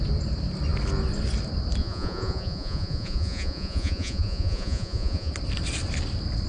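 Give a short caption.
Insects droning steadily at one high, even pitch, with a few faint chirps and scattered ticks over a low background rumble.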